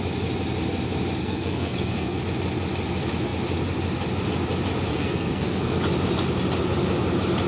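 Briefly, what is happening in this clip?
Diesel locomotive hauling a passenger train past.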